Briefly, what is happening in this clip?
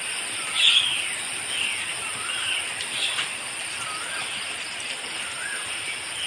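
Birds calling.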